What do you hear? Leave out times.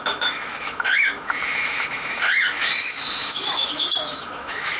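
Baby cockatiels squawking.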